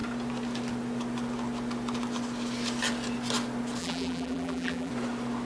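Sheets of card stock being handled and pressed together, soft paper rustles and small clicks, a few of them sharper around the middle, over a steady low hum.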